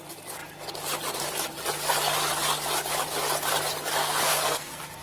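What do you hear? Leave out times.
Electric twin-shaft shredder chewing up a whole head of cabbage: the steel cutter discs crunch and tear through the leaves over a steady motor hum.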